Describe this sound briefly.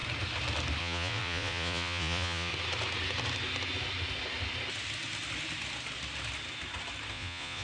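OO gauge model Advanced Passenger Train running on the layout track.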